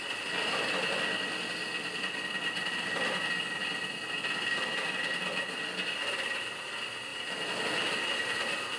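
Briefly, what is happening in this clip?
Walk-behind electric concrete floor grinder running steadily, its grinding head grinding down humps in a concrete slab.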